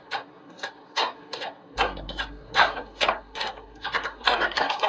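Background hip-hop beat: quick ticking hi-hat clicks, three to four a second, over soft sustained tones, with a deep bass note that comes in about two seconds in and drops out near the end.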